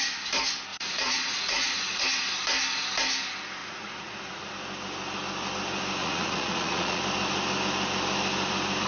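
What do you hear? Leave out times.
Homemade pneumatic power hammer striking a red-hot steel bar in a rapid, even run of blows, drawing it into an octagonal section.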